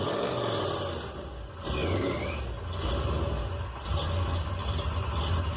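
Deliberately flooded, chokeless carbureted Chevy 468 big-block V8 catching with the throttle held open. It surges twice in the first couple of seconds, then settles into a steady run as it clears out the extra fuel.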